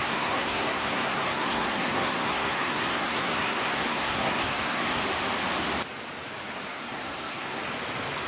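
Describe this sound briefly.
Steady rushing water.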